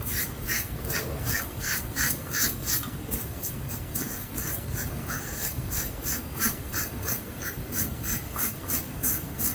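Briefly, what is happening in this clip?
Double-edge safety razor (Dublin Shaving Co. razor with a Treet platinum blade) cutting lathered stubble on the upper lip and chin.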